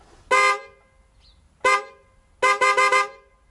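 Freshly installed pair of two-tone trumpet car horns sounding in short loud blasts: one about half a second in, another near two seconds, then a quick run of four beeps.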